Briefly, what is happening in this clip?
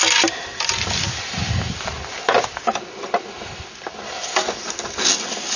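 A series of sharp clicks and knocks from muzzle-loading tools being handled.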